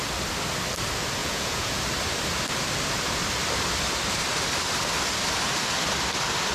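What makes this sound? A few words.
campfire ambience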